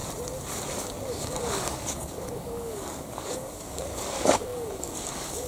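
A bird repeating short, low notes that each rise and fall, about two a second. A single sharp crack sounds about four seconds in.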